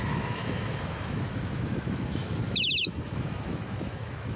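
Wind buffeting the microphone and road noise from a moving bicycle, a dense low rumble in slow city traffic. About three seconds in there is a brief high-pitched rising squeak.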